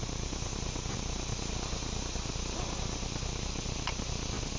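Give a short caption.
Steady high-pitched chorus of insects chirring, over a low steady rumble.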